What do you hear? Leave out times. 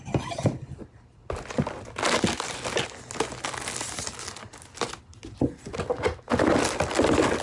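Thin clear plastic sleeves crinkling and tearing as steak knives are pulled out of their wrapping.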